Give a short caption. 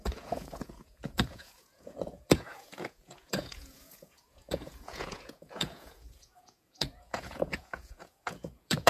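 Long-handled shovel and pick digging and scraping in stony soil and rubble: irregular sharp knocks and cracks of metal striking stone.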